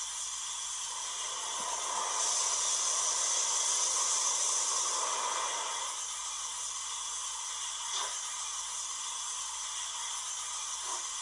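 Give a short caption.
YouChoos Zimo sound decoder in a Hornby model LNER A4 steam locomotive, playing through the model's small speaker.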